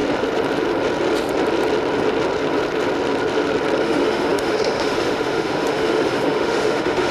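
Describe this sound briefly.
Steady rush of wind and tyre noise from a bicycle on the move, picked up by a camera mounted low on the bike.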